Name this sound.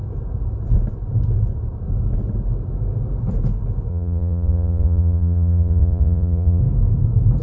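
car interior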